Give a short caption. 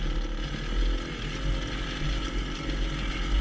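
GasGas EC 250 two-stroke enduro motorcycle engine on the move, its revs rising and falling as it rides over rough stony ground. The bike's chassis rattles and clatters, with a couple of sharp knocks from bumps, and wind rumbles on the microphone.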